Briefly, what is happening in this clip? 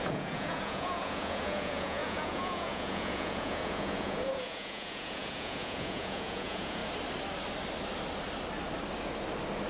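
Steady rumbling noise of wind and ship's machinery on an open deck, with a low hum underneath and faint voices now and then.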